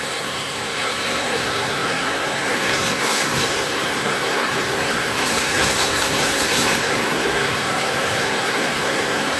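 Bathtub tap running steadily into a tub of shallow water, with a couple of louder, splashier stretches as a hand moves under the stream.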